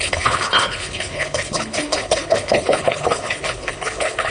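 Wire whisk beating a runny egg, sugar, maple syrup and melted butter filling in a stainless-steel bowl: rapid, rhythmic clinking of the wires against the metal, with a few louder strikes about halfway through.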